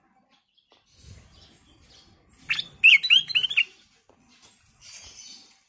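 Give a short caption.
Ruby-throated bulbul (kutilang emas) singing.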